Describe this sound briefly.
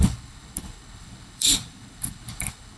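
Steel tweezers clicking against a Dom Plura lock cylinder and its small pins as the lock is taken apart: scattered, irregular, sharp little metallic clicks.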